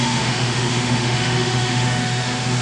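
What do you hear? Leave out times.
Stand-on zero-turn lawn mower (Wright) engine running steadily while mowing.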